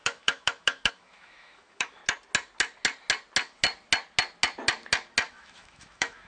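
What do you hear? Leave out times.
Steel hammer striking a drift held against a bearing on an MTZ-80 tractor's axle shaft.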